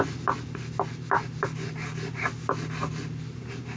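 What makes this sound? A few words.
colored pencil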